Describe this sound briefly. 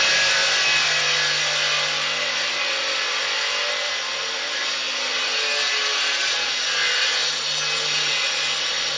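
Angle grinder cutting tile.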